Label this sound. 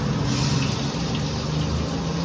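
hum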